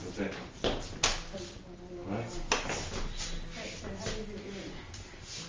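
Low, indistinct talking, with a few sharp taps and shuffles of shoes on a hardwood floor as the two move about.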